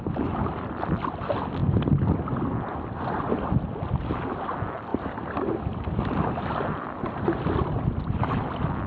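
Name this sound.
wind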